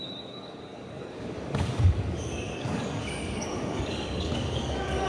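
Indoor volleyball rally on a wooden court in a reverberant hall. A short high whistle blast comes at the start, and a ball is struck hard about one and a half seconds in. Players' shoes then squeak repeatedly on the court over a low crowd murmur.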